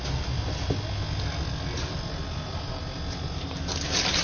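Steady low hum, with a plastic bag rustled and crinkled by hand near the end.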